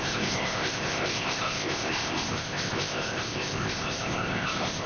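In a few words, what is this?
sanding block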